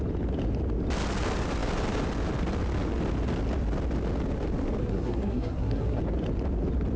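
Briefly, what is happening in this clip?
Thunderstorm with rain: a steady deep rumble of thunder under scattered raindrops.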